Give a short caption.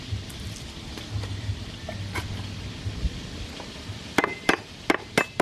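A steel cleaver chopping a lemongrass stalk on a round wooden chopping block.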